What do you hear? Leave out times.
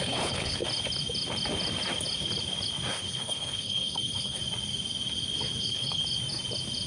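Night insects.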